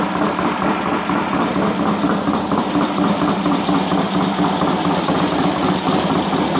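Triton's Triumph parallel-twin engine idling steadily with an even pulse. The mechanic puts the uneven running down to carburettors that still need setting up.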